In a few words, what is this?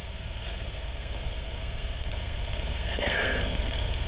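computer click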